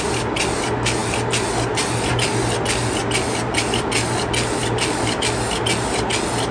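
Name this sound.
spray bottle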